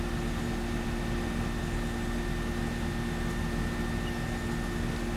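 A steady machine hum with a low rumble beneath it and a few held tones.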